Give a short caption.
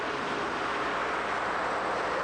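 Jet airliner engines running loud, a dense roar with a whine that slides slowly down in pitch.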